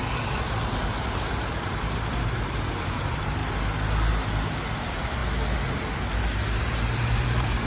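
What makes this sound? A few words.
traffic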